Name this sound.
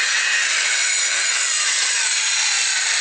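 power saw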